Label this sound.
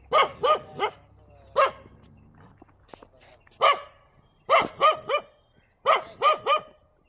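dog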